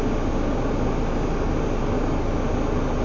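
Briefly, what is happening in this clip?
A steady, even outdoor hiss.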